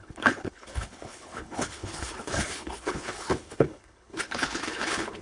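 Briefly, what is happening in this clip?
Cardboard shipping box being opened by hand.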